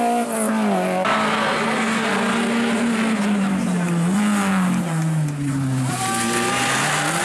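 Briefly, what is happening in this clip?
Rally cars on an asphalt stage, engines revving hard, the pitch climbing through the gears and dropping as they brake and change down for corners. The sound cuts from one car to the next a few times.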